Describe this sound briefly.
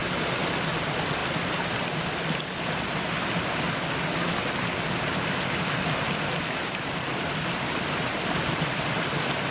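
Water of a small mountain stream rushing and splashing over rocks in little cascades, a steady, even rush.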